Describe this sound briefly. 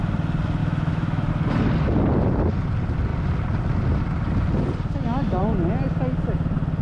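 Motorcycle engine running steadily at road speed as the bike is ridden.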